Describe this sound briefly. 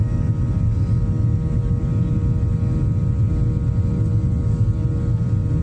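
Airliner engines heard from inside the passenger cabin: a loud, steady low rumble with several steady whining tones above it as the plane rolls along the runway.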